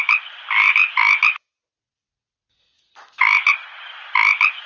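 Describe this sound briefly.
A frog croaking in two bouts of quick, repeated croaks, with a short pause between them.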